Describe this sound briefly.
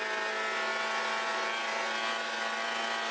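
A Spec Miata's four-cylinder engine heard from inside the cabin under hard acceleration.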